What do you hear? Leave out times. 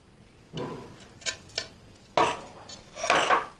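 Stainless steel lever-handle plates and a mortise lock body clicking and clinking against each other as they are fitted together by hand: a few light clicks.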